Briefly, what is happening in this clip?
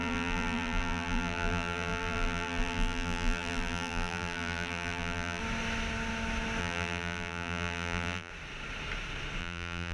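Tuned two-stroke racing scooter engine under hard throttle, heard from the rider's helmet.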